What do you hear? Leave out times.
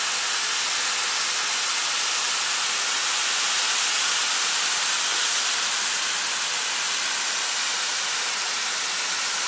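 A lance-type snow gun, the kind that makes snow from compressed air and water, spraying snow with a steady, loud hiss.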